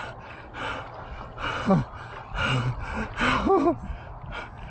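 A man breathing hard with gasps about once a second as he struggles to keep his balance on a wobbly paddle board. Two short high whine-like calls come between the breaths.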